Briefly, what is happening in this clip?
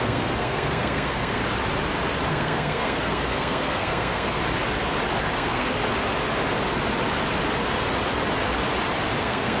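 Steady, even hiss with no distinct sounds: the background noise and room tone of an unattended monitoring recording.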